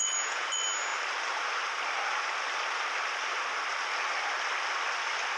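Shallow mountain stream running over a cobble bed, a steady rush of water. Near the start, two short high metallic rings sound over it, about half a second apart.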